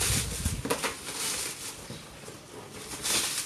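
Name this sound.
plastic wrap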